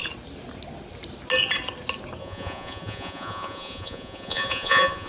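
Metal spoon clinking against a glass bowl while scooping food, with short ringing tones: a sharp click at the start, one clink about a second in and two close together near the end.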